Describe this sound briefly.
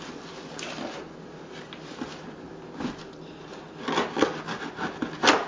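A cardboard shipping box being handled and opened on a table.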